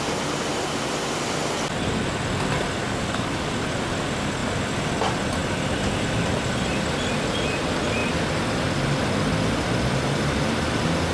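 Outdoor street ambience: a steady hum of road traffic. The background shifts abruptly about one and a half seconds in, and a single sharp knock stands out about halfway through.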